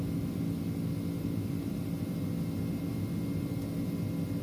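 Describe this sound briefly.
Cabin noise inside a Boeing 767-432(ER) airliner in flight: a steady drone of jet engines and rushing air, with a few steady hum tones.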